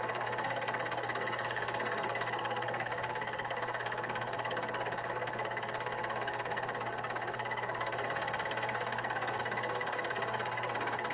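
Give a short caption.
Film projector motor and mechanism running at a steady speed, a constant whirring drone made of several fixed tones that does not change at all.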